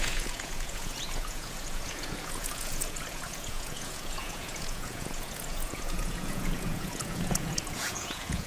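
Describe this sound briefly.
River water running and babbling steadily.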